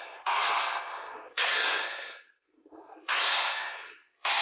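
Switches on a lamp-bank load panel being snapped off one at a time, cutting the lamp load. Four loud, sharp clicks, each ringing out for about a second.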